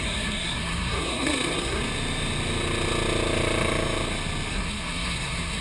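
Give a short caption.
Cabin noise of a twin-turbine MBB Bo 105 helicopter in flight: steady rotor and turbine drone with a constant high whine.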